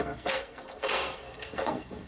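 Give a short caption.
Objects being handled and lifted out of a wooden crate.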